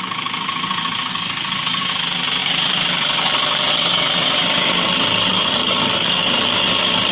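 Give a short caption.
Johnson Sea-Horse 10 hp two-stroke outboard motor running steadily in a test tank, its propeller churning the water.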